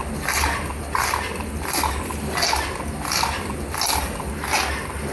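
SBM 320 label die-cutting machine running, full-cutting a printed label web: a regular stroke about every two-thirds of a second over a steady low motor hum.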